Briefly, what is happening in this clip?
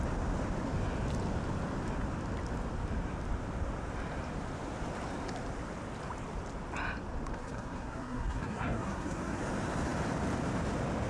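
Wind buffeting the microphone over water sloshing against a fishing kayak, a steady rushing rumble.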